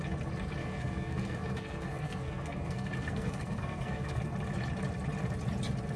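Coconut milk with taro leaves simmering in a stainless steel pan, a steady bubbling, stirred with a metal spoon that gives faint scrapes and clinks.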